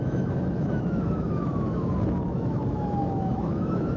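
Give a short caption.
Police car siren on a wail, sweeping up quickly, holding.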